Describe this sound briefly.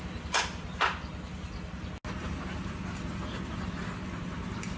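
Small kitchen knife cutting vegetables on a hard table.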